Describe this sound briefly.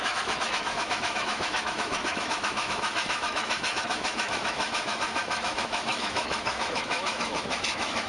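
Narrow-gauge steam locomotive running along the track, heard from just behind its cab: a steady, loud mix of engine working and wheels on rails.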